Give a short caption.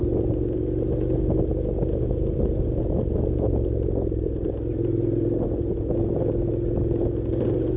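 Honda NC700's 670 cc parallel-twin engine running steadily at a moderate pace while the bike rides over a rocky gravel track, with scattered clatter and rattles from the rough ground.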